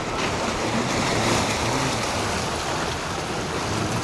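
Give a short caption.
Small ocean waves washing and breaking among the boulders of a rock breakwater, a steady wash that swells slightly a few times, with some wind buffeting the action camera's microphone.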